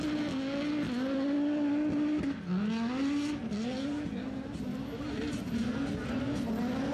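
Audi Sport Quattro S1 E2's turbocharged five-cylinder engine revving hard as the car drifts. The revs hold high at first, drop sharply about two and a half seconds in, then swell up and fall back roughly once a second.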